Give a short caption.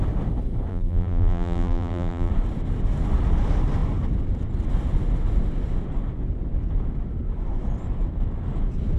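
Wind noise from the airflow over the camera's microphone in flight on a tandem paraglider: a loud, steady buffeting noise with no speech.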